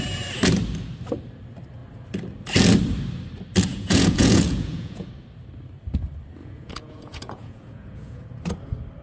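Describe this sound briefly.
A Milwaukee M18 cordless power tool is run in several short bursts with a socket on the hub nut of a Thermo King condenser fan. Between the bursts come clicks and knocks of tools and metal parts.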